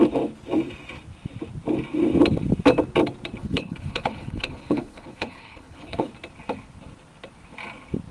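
Irregular clicks and knocks, thickest about two and a half seconds in, as a sewer inspection camera and its push cable are worked through crushed Orangeburg fibre pipe.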